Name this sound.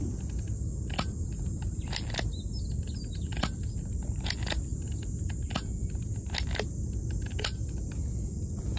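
gunshot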